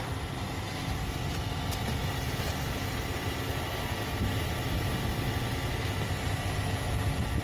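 A steady low mechanical rumble like a running motor, with a few faint clicks.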